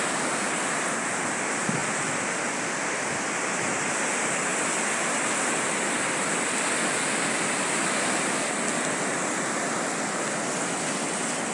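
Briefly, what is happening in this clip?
Ocean surf breaking and washing up a sandy beach: a steady, unbroken rush of waves.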